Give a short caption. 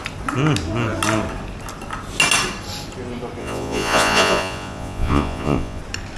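Tableware clattering at a meal: chopsticks and utensils clicking against plates and bowls.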